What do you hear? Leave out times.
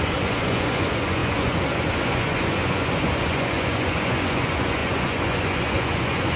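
Loud, steady rushing of water.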